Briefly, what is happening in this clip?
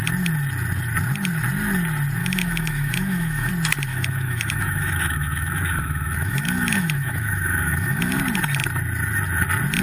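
Turbocharged Yamaha snowmobile engine being revved up and down over and over.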